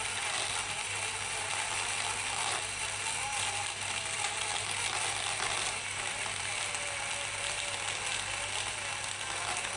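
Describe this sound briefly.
EMD portable USB rechargeable blender running, its small motor whirring while the blades smash ice cubes, which clatter and rattle against the jar.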